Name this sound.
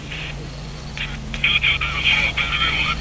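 radio voice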